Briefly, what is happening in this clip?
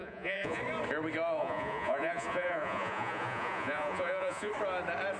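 Drift cars, a BMW 3 Series and a Toyota Supra, sliding in tandem: engines revving up and down at high rpm over tyres squealing and skidding.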